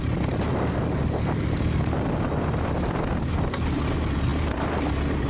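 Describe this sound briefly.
A BMW R1250GS boxer-twin motorcycle being ridden, its engine running steadily along with road noise.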